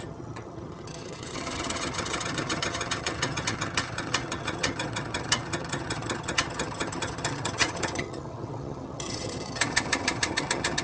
Sound effects > Objects / House appliances
Stovetop Heat Creaking 2
Closeup sound of heat stress on metal from a saucepan on a stovetop range as it heats.
heat, stove, kitchen, metal, stress, range, stovetop